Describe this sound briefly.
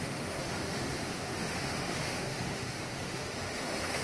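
Lake water washing and wind noise, with a faint low drone of the motor ship's two diesel engines underneath.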